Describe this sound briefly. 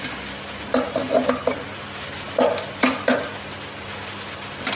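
Sharp metallic clanks and clicks of a stainless steel wire whisk being fitted onto the attachment shaft of a commercial planetary stand mixer.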